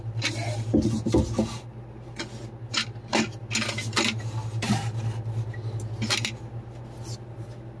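Light clicks and knocks of 3D-printed plastic deck box parts being slid apart and set down on a tabletop, about a dozen in irregular succession, dying away after about seven seconds.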